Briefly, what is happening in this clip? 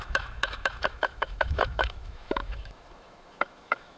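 Wooden baton tapping the spine of a knife driven into a wooden billet, chipping wood away.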